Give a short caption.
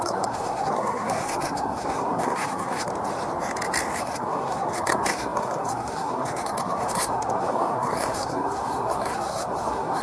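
A knife blade shaving thin curls down a split stick of wood to make a feather stick: a run of short scraping strokes over a steady background hiss.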